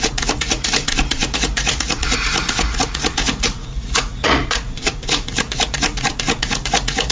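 A deck of tarot cards being shuffled by hand, the cards clicking and flicking against each other in a fast, continuous patter. One louder knock comes about four and a half seconds in.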